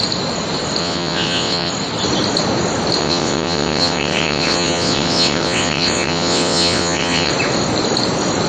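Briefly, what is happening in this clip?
Tropical forest insects trilling steadily at a high pitch over a constant rushing background.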